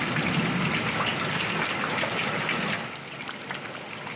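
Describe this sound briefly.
Heavy rain splashing into standing water, a dense patter of drops hitting the surface of a full water tank and puddles.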